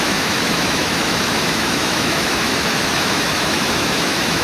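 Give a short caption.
Water pouring over Brooks Falls, a low, wide river waterfall: a steady, unbroken rush of whitewater.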